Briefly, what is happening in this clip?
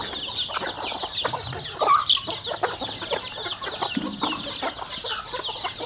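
A flock of chickens at feed: dense, continuous high peeping of chicks with hens clucking underneath.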